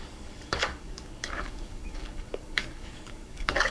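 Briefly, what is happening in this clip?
A fork tapping and scraping against a bowl while turning raw fish fillets in egg wash: light, irregular clicks, about eight of them, with soft wet handling in between.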